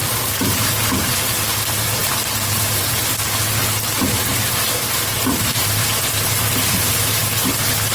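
Chopped red onion and whole spices sizzling in hot oil in a granite-coated pan, with a silicone spatula stirring through them and scraping the pan now and then. The onions are being fried until they turn brown.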